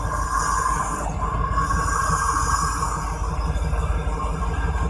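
Diesel locomotive running steadily, heard from inside the cab: a constant low rumble with a higher-pitched hissing noise over it. The hiss drops out briefly about one and a half seconds in and stops just before the end.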